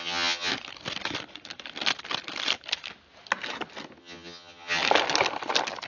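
Plastic snack packet crinkling as it is cut open with scissors and handled, then shaken so the fried snack sticks pour out into a plastic tray. It comes in irregular bursts, with the loudest spell about four and a half seconds in.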